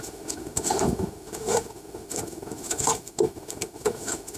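Scattered light taps and clicks with water lapping around a small wooden outrigger canoe while a handline is worked, with one sharper knock about three and a half seconds in.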